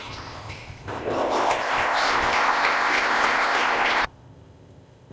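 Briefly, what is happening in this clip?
Spectators applauding a won point in a table tennis match.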